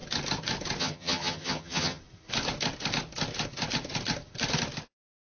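Typewriter keys clacking in a rapid run of strikes, with a brief pause about two seconds in, then stopping about four and a half seconds in.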